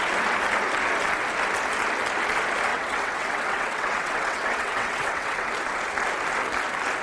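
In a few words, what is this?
audience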